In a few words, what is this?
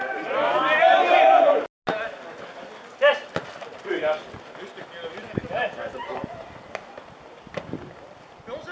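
shouting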